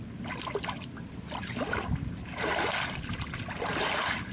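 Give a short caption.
Wading splashes in shallow muddy water.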